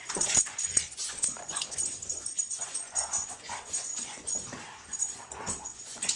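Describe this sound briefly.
Two dogs play-fighting, a large black dog and a small dog, making short, irregular bursts of dog sounds amid many quick scuffling clicks.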